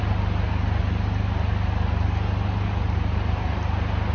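Steady low drone of an idling engine, even in pitch throughout.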